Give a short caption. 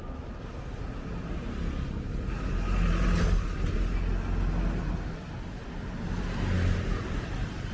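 Street traffic of motorcycles and scooters passing close by, the engine noise swelling and fading as each goes past.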